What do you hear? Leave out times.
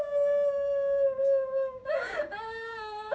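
A woman crying aloud in long drawn-out wails, each held cry sliding a little lower in pitch.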